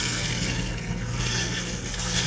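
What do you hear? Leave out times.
Dry parboiled rice pouring from a plastic bag into broth in an aluminium pressure cooker.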